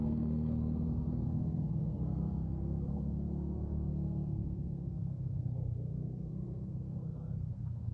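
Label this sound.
vehicle engine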